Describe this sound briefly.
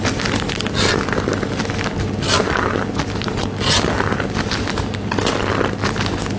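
Soft, irregular crinkling of a plastic piping bag squeezed by hand while batter is piped out, a few rustles louder than the rest.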